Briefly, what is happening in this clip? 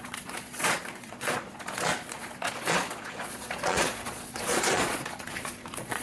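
Brown paper shipping mailer being handled and opened, its stiff paper crinkling in a run of irregular sharp crackles.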